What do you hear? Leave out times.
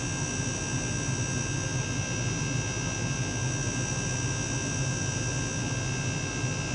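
Small electric liquid-circulation pump running steadily, pushing water through plastic tubing into a small tank: a continuous low hum with several thin, steady high-pitched tones above it that shift slightly a couple of times.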